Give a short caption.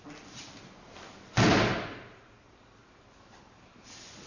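Two loud slams of a body hitting a padded martial-arts mat in breakfalls.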